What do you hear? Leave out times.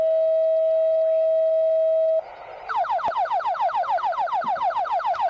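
Fire dispatch radio alert tones.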